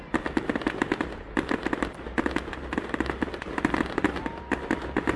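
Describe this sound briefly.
Fireworks display: aerial shells bursting in quick succession, a dense, unbroken run of bangs.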